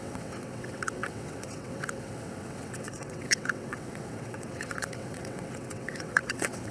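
Scattered light clicks and plastic rattles as USB plugs and adapters are pulled out and handled, disconnecting the board's power, over quiet room tone.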